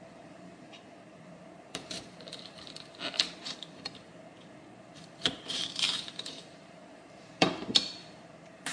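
Kitchen food-prep sounds: scattered light knife taps and knocks on a cutting board and small clinks, irregularly spaced, as a vegetable is cut into strips and the pieces are arranged on the toast. Two sharper knocks near the end are the loudest.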